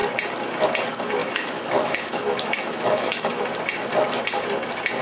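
Rhodes metal shaper cutting: the ram strokes steadily back and forth, with a sharp clack repeating at a regular beat over the machine's steady running noise.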